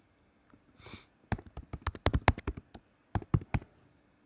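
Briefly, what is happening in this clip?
Typing on a computer keyboard: rapid key clicks in three quick bursts.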